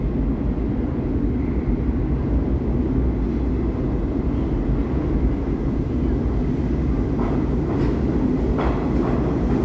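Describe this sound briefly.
R68A subway train approaching through the tunnel and pulling into the station: a low rumble that slowly builds and is loudest as the cars come alongside the platform.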